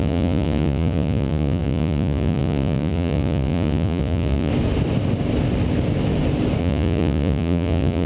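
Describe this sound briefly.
Honda Varadero 1000's carburetted V-twin engine running at a steady road cruise, heard under a constant rush of wind and road noise.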